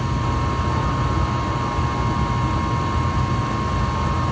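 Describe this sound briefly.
A 2003 Goodman 80% gas furnace running, its gas burners firing and its blower fan on: a steady low rumble and rushing air with a constant high whine on top.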